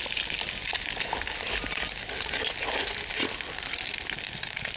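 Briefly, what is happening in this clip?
Bacon and eggs sizzling in a metal pan over a small wood stove, with a fork stirring and scraping the pan.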